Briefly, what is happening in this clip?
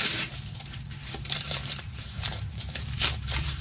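Tissue paper crinkling and rustling in irregular bursts as it is unfolded and pulled back inside a cardboard box, over a low steady hum.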